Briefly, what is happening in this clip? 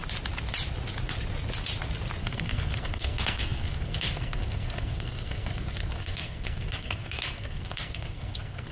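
Wood campfire crackling.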